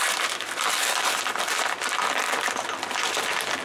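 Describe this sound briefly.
A white plastic padded mailer crinkling and crackling in irregular bursts as it is handled and opened by hand.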